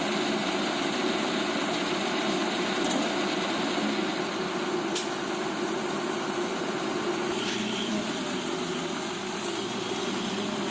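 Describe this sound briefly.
Crane truck's diesel engine running steadily at low speed as the truck creeps forward, its pitch shifting a little, with a few sharp clicks along the way.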